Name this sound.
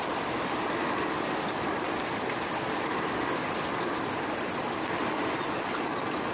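insect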